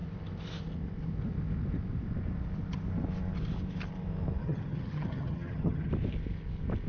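Steady low drone of a boat motor running, with wind buffeting the microphone.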